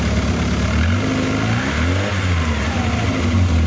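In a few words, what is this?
car engine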